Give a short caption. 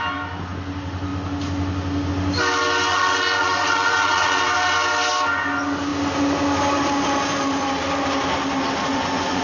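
Freight locomotive horn blowing for a grade crossing.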